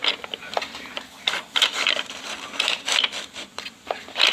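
Wooden toy train engine and car being handled on a toy railway turntable: a scatter of light clicks and knocks, busiest about one and a half seconds in and again near the end.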